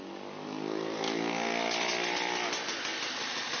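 Yamaha RX-King's 135 cc two-stroke single-cylinder engine running as the throttle is opened, its pitch rising slowly. A fast ticking rattle joins in about halfway.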